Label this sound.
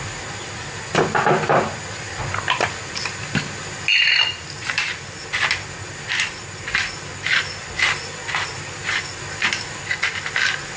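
pepper mill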